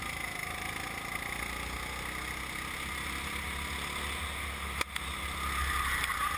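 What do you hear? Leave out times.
Go-kart engine heard on board through a lap at speed, its pitch dropping as the kart slows for corners and climbing again as it accelerates out, several times over, above a steady low rumble.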